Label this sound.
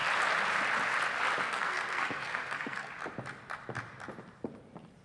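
audience applause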